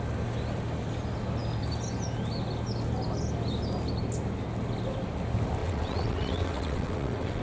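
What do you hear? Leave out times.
Steady low drone of a boat's diesel engine running across the harbour, under a haze of wind and lapping water.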